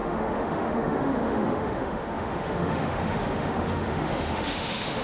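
Steady low outdoor rumble with no speech. About four and a half seconds in, a hissing rattle starts as crystal cat litter is poured from a plastic jug into a nylon stocking.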